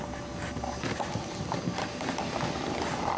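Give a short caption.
Boxer puppy snuffling as it sniffs along the ground close up, with scattered light clicks and a few short grunting sounds.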